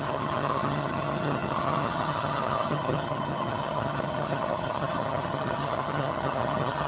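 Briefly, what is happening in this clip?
Sur-Ron X electric dirt bike riding on pavement: a steady motor whine that drifts slightly in pitch with speed, over road and wind noise.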